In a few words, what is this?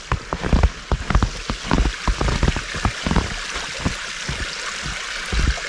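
footsteps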